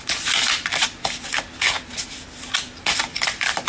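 A deck of tarot cards being shuffled by hand: a string of quick, irregular papery flicks, several a second.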